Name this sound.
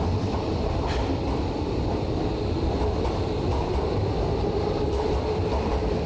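train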